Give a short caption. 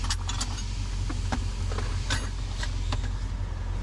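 A 1983 Toyota Corolla KE70's 1.3-litre carburetted engine and road noise during a drive, a steady low drone. Scattered light clicks and rattles come through.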